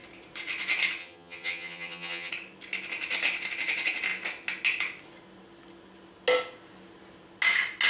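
A whole nutmeg rasped against a small metal hand grater in several runs of quick scraping strokes. Near the end come a sharp knock and a short clatter as the grater is put down.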